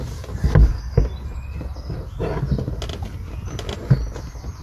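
A sharp knock about a second in, a lighter knock just after it and another near the end, over low shuffling and handling noise from someone working in a car's bare rear footwell.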